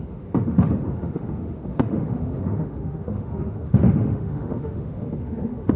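Aerial fireworks bursting: about six sharp bangs over several seconds, each trailed by a deep booming rumble.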